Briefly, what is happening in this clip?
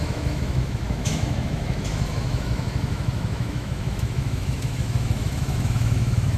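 City street traffic.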